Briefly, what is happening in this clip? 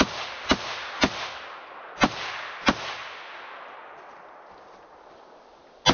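Rifle shots fired one at a time.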